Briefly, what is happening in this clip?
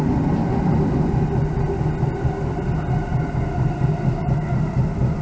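Electric train running along the line, heard from inside the passenger car: a steady rumble of wheels on rail with a low, even drone.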